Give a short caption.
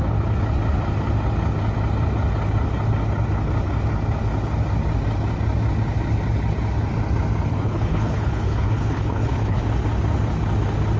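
Parked fire engine idling: a steady low engine rumble with no change in pace.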